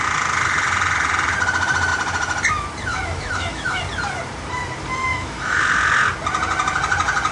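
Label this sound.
canary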